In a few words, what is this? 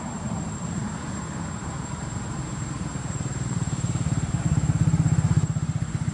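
motorcycle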